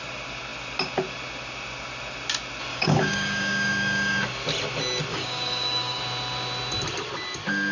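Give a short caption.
Creality Ender 3 Pro 3D printer auto-homing.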